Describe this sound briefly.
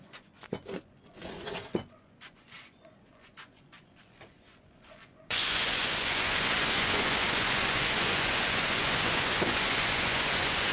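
Handheld angle grinder cutting through a steel pipe. A few sharp clicks come first.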